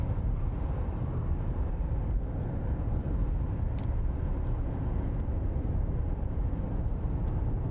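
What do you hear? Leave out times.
Loud, steady road and engine noise heard from inside a moving vehicle on a highway.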